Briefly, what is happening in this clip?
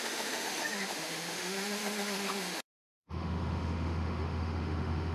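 Semi-truck's diesel engine revving under load while hauling a boat trailer up a ramp.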